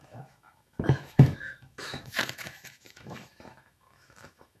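A large hardback book being handled close to the microphone: two heavy bumps about a second in, then paper and cover rustling with smaller knocks.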